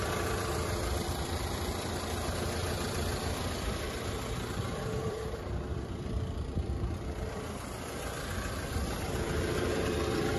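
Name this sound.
diesel engine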